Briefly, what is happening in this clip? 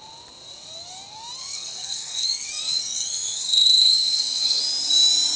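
Align T-Rex 450 electric RC helicopter spooling up on the ground.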